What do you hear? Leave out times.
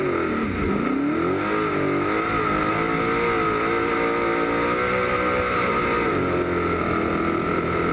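Desert trophy truck's engine under hard running on dirt, its pitch rising and falling with throttle and gear changes, over a steady rush of wind and road noise.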